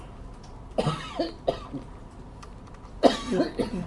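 A man coughing twice, briefly about a second in and again near the end, with a few faint computer keyboard clicks between.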